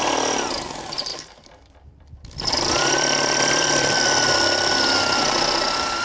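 Corded hammer drill with a masonry bit drilling into concrete. It runs, winds down and stops about half a second in, then spins back up after a short pause and keeps drilling steadily.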